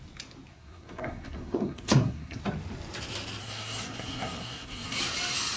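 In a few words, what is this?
drill-driver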